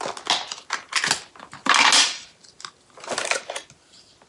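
Clicks and rustling from handling eyeglasses as they are taken out and put on, with a louder rustle about one and a half seconds in.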